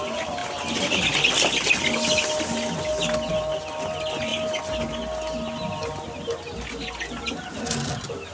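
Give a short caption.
Laying hens in a coop clucking and calling faintly.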